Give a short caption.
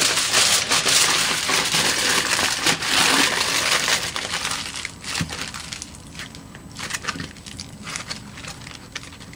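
Aluminum foil being crumpled and pressed into shape by hand, a crackly crinkling made of many small clicks.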